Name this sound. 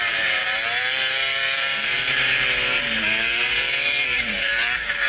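snowmobile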